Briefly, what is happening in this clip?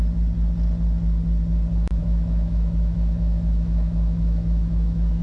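Beechcraft Baron 58TC's twin turbocharged six-cylinder piston engines running at low power on the ground, a steady low drone with a fast, even propeller beat.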